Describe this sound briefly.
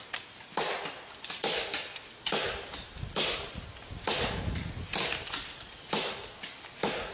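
SOG SOGfari 13-inch machete chopping into the trunk of a dead standing tree.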